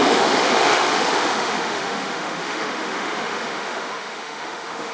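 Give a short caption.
Small waves washing up and breaking on a sandy beach.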